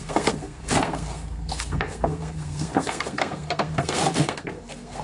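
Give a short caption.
Cardboard doll box being opened and handled: rubbing and scraping of cardboard with many small clicks and taps as the box is opened and its cardboard tray slid out.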